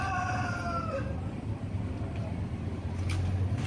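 A rooster crowing, the drawn-out call ending with a falling note about a second in, over a steady low hum.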